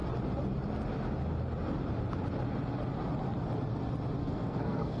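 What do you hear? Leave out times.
Loud, steady low rumble with no distinct events.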